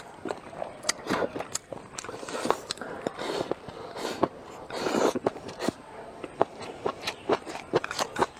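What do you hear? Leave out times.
Close-up mouth sounds of eating a mouthful of rice with chopped pickled sour long beans: steady chewing and crunching, made of many short sharp crunches.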